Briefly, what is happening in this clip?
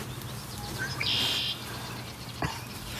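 Sharp clicks and rattles from a small dog scrambling against wire fencing.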